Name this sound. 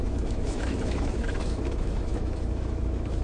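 4WD vehicle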